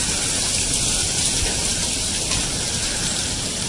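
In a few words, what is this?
ambience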